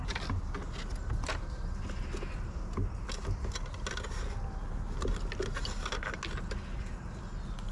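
A squirrel feeding at a garden squirrel feeder: irregular small clicks and taps of nuts and the feeder being handled, over a steady low rumble.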